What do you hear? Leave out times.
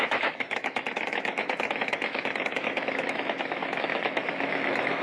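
A river patrol boat's engines running at speed.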